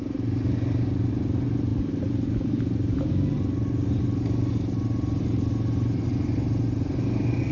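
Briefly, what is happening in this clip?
ATV engine running with a steady low drone.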